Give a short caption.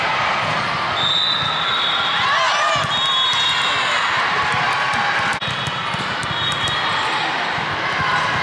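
Din of a busy indoor volleyball hall: many voices of players and spectators, with volleyballs being hit and bouncing on the courts as sharp slaps scattered throughout.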